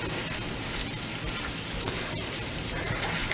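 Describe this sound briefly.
Ham steak sizzling in melted butter in a stainless steel skillet, a steady frying crackle.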